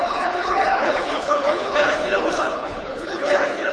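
Several voices talking and calling out at once, the chatter of people around a wrestling mat.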